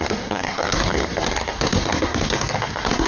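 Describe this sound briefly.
Fireworks launched a few metres away.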